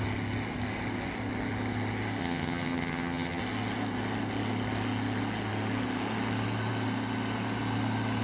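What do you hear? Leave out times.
Case Agri King 1175 farm tractor's diesel engine running hard and steady under full load as it pulls the weight sled.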